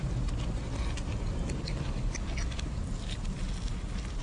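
A person chewing a mouthful of chicken sandwich, with faint, scattered wet mouth clicks over a steady low hum.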